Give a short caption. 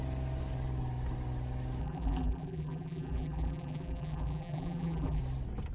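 Off-road 4x4's engine pulling steadily at low speed on a rough grassy track, heard from inside the cab.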